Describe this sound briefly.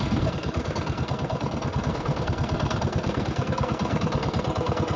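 Small outrigger boat's engine running steadily, a rapid even low pulsing.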